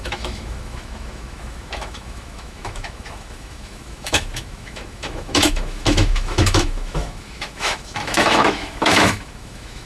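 Handling noises at a workbench: scattered clicks, knocks and short rustles and scrapes as objects are picked up and set down, busier from about five and a half seconds in, with the loudest knock about nine seconds in.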